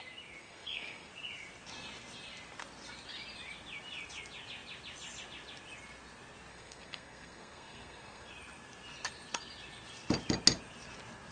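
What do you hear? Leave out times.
Small metal parts of an adjustable scooter kickstand handled on a shop mat: clinks and sharp metal clacks.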